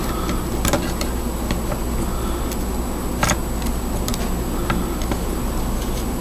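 A few scattered faint clicks and ticks as fingers handle the open metal chassis of a Pentax E50 compact camera and tuck wires around it, over a steady low hum.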